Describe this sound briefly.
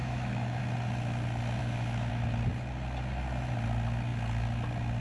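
Kubota KX121-3 mini excavator's diesel engine running under hydraulic load while it lifts a log and swings it onto a pile, its note stepping up and down with the work.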